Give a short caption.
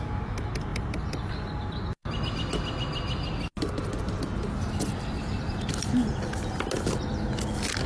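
Outdoor background noise with occasional bird chirps, and scattered sharp clicks and taps of fidget toys being handled and set down on a wooden table.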